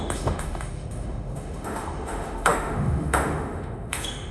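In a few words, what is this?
table tennis ball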